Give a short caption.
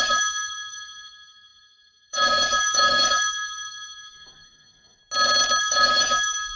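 Rotary desk telephone's bell ringing.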